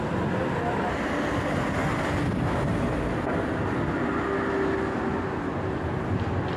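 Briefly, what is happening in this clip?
City street traffic: the steady hum of buses and other vehicles.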